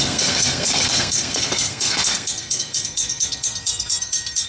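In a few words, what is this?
crossing bell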